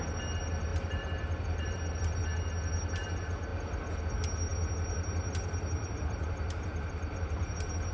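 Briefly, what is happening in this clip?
Cable train of reel flatcars and a caboose rolling slowly along the track.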